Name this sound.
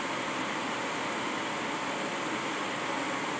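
angle grinder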